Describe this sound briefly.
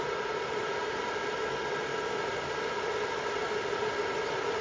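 Hand-held hair dryer running steadily: an even whir of air with a steady motor hum, blowing on a toy poodle's wet coat to dry it after a shampoo.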